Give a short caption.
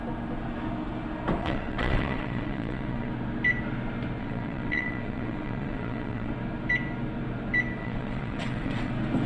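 Stainless wall oven being closed and set.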